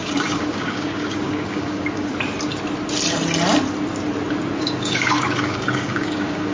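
Water being poured from a steel bottle into a steel tumbler and tipped from the tumbler into a pot of rice and masala, a couple of short pours. This is the cooking water being measured out, cup by cup, for the rice.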